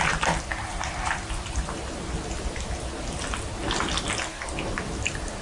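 Wooden chopsticks stirring and lifting cream-sauced pasta noodles in a metal pan: faint scattered clicks and soft handling sounds, with a louder click just after the start.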